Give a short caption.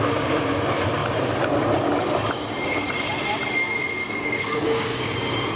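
Passenger train drawn by a diesel locomotive running slowly under the brakes, its wheels squealing in several high steady tones that come and go over a continuous rumble of the carriages on the rails.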